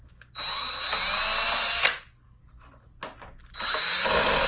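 Cordless drill/driver backing out screws, run twice for about a second and a half each, with a steady high whine.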